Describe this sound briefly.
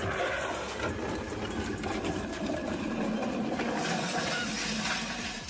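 Wheeled plastic trash bin with a rider aboard rolling and scraping down an asphalt driveway.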